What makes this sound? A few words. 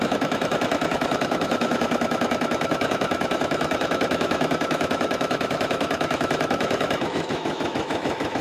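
embroidery machine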